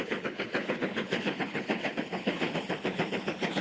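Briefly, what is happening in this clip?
Steam locomotive working hard with a train, its exhaust beats coming in a fast, regular rhythm that grows louder as it approaches.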